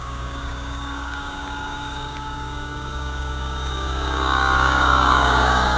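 Electric T-Rex 600 ESP model helicopter in flight: steady rotor and drive whine with a low hum underneath. It grows louder from about three and a half seconds in, peaks, then fades slightly as the helicopter passes closer.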